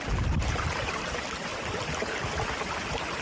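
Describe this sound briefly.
Running water of a small creek and waterfall, a steady rushing.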